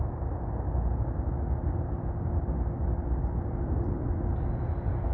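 Steady low-pitched background noise with a faint constant hum underneath, and no speech.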